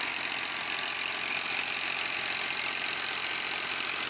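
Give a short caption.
A tractor-driven wheat thresher at work: the tractor's diesel engine and the thresher's drum and blower make a steady, loud mechanical din.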